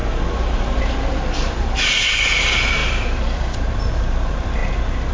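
Steady low rumble of a car driving slowly, heard from inside the cabin, with one brief hiss lasting about a second about two seconds in.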